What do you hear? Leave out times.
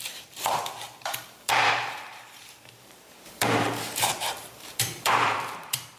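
A heavy knife chopping hard through deep-fried pig tails with crisp skin: about eight sharp chops at uneven intervals.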